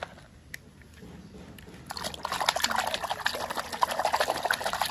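A hand splashing and swishing through a plastic tub of muddy water, washing a toy, starting about two seconds in. Before that, a couple of light clicks.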